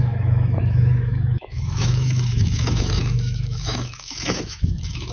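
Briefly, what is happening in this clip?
Corrugated cardboard parcel sealed with plastic packing tape being torn open by hand.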